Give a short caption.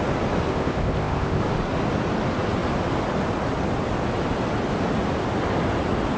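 Ocean surf breaking on the rocks, a steady wash of noise, mixed with wind buffeting the microphone.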